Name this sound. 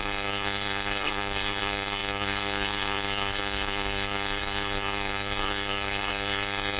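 electrical hum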